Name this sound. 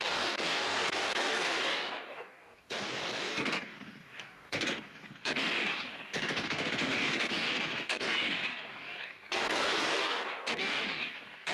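machine gun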